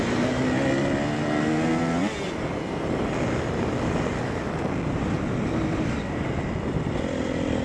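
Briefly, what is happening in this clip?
Four-stroke 250cc motocross bike engine being ridden hard round a track.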